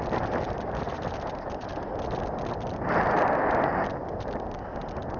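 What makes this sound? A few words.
wind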